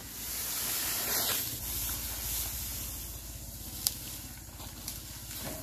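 Dry straw and grass rustling and scraping as it is raked and pitched with a long-handled rake, a steady hiss with one light tap about three and a half seconds in.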